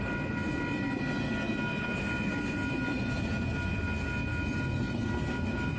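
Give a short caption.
Double-stack intermodal container train rolling past at close range, a steady loud rumble and clatter of wheels and cars on the rails. Several steady high ringing tones sound over it.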